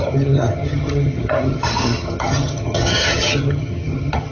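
Cutlery clinking and scraping against dishes, with a few sharp clinks.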